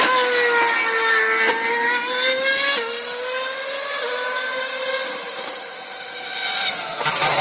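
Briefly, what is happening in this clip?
Formula 1 cars' 2.4-litre V8 engines running at high revs around the circuit, the engine note repeatedly falling and rising in pitch as they go down and up through the revs.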